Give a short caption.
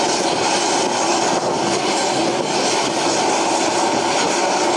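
AgustaWestland Merlin (AW101) helicopter running: a dense, steady turbine-and-rotor noise with a constant hum, holding level throughout.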